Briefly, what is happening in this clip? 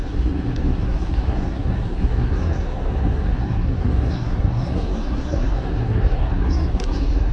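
Steady rushing of wind over the microphone of a camera riding on a moving bicycle, with low rumble from the ride.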